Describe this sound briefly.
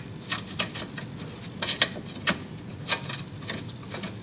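Irregular metallic clicks and clinks of hand tools while the nut for the new rear shock absorber is fitted.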